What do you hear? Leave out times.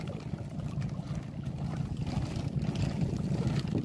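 Small outrigger fishing boat (banca) at sea: a steady low engine drone with wind buffeting the microphone and water splashing against the hull.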